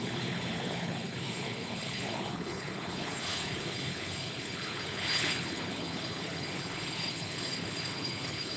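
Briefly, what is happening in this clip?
Sikorsky S-64E Skycrane heavy-lift helicopter in flight: steady rotor noise under a high turbine whine from its twin engines.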